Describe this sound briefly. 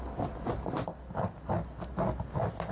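Cardboard carton being cut open along its taped seam: a run of short, irregular scraping and cracking strokes.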